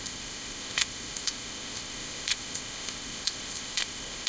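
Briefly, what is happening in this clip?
Computer mouse button clicks at irregular intervals, about eighteen in all, as vertices are selected and dragged, over a faint steady hum.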